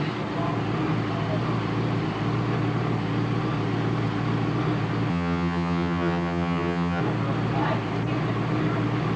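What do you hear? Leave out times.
Supercharged 408 stroker Ford V8 pulling on a chassis dyno: the engine note steps in pitch several times early on.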